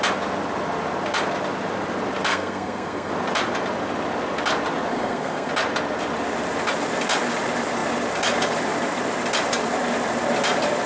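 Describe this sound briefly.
Dough sheeting machine running, with a steady mechanical hum.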